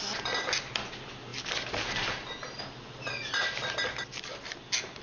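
Dishes and glassware clinking and clattering in irregular knocks, with brief ringing tones over a steady low hum.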